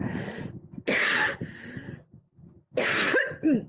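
A person coughing twice, two sharp coughs about two seconds apart, the second ending in a short voiced sound.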